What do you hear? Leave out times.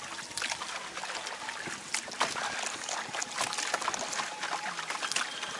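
A boatman paddling a woven bamboo coracle.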